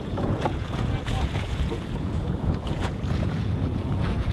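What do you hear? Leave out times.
Wind buffeting the microphone in a steady, loud rumble over open water, with a few brief voices in between.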